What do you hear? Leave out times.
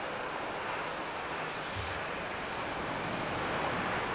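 Boeing 787-9's Rolls-Royce Trent 1000 turbofans and airframe during a landing: a steady jet rush as the airliner comes in, touches down and rolls out.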